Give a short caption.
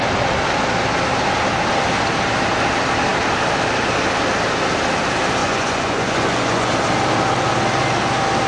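John Deere combine harvesting soybeans at close range: a steady diesel engine drone under the rushing noise of the header and threshing machinery.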